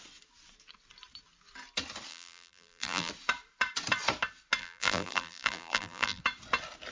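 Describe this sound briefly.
A steel shovel scraping and clinking against the pan of a metal wheelbarrow as wet mortar is mixed and scooped, in quick irregular strokes.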